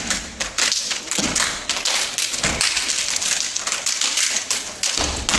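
A step team stepping: dress shoes stomping on the stage with claps and slaps in a fast run of sharp strikes, broken by heavier unison stomps about four times.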